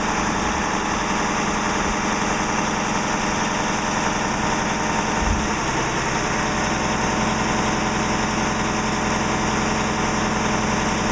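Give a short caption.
Diesel engine of a Crane Carrier LET2 garbage truck idling steadily, heard up close at its open engine compartment.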